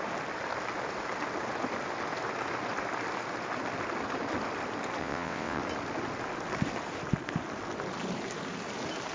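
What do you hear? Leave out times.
Hail, small stones just under marble size, falling steadily on a patio and hot tub cover: a dense, even hiss.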